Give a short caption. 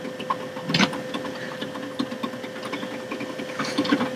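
HO-scale model train layout with the GP40-2 and 4449 stalled on a grade.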